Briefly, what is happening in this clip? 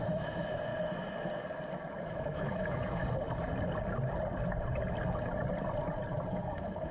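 Underwater sound of a scuba diver breathing through a regulator.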